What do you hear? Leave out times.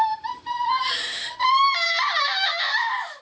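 A woman screaming and sobbing in anguish, acted for a film scene: a string of long, high-pitched screams, many sliding down in pitch as they end, broken by short gasping pauses.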